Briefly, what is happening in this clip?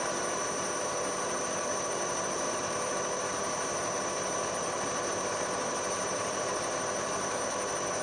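Hafco HM 54GV milling machine's end mill side-cutting an aluminium block, a steady high-pitched machining whine with squealing tones.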